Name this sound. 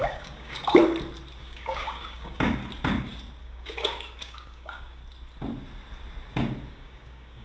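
bathwater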